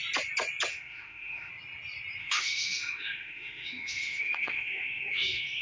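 Quick run of kissing smacks, about four a second, that stops about a second in. After it come a faint steady high whine and a few soft clicks.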